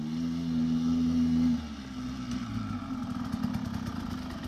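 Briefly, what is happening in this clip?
Off-road motorcycle engine running on a downhill dirt trail, its pitch rising and falling with the throttle, with some clatter.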